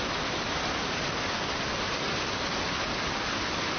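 Kravica waterfalls: a steady, even rush of falling water.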